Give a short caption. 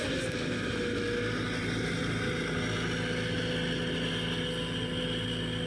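JCB JS200SC crawler excavator's diesel engine running steadily while it digs swamp mud and weeds, with a steady whine over the engine note.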